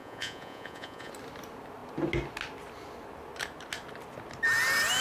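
A few light clicks and a knock as small parts are handled, then, near the end, a cordless drill/driver starts up and runs steadily, driving a screw into the RC truck's chassis brace. Its whine rises briefly in pitch as the motor spins up, then holds steady.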